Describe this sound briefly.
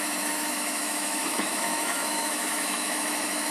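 Electric countertop blender motor running at a steady speed, whirring through a thick mango, milk and cream kulfi mixture.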